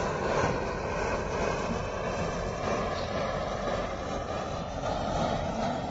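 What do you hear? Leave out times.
Steady hissing and crackling of upright matchsticks burning, the flame catching head after head along a row of matches, over a steady background noise.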